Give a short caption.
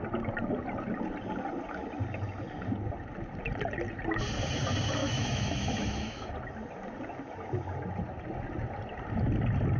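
A scuba diver breathing through a regulator underwater.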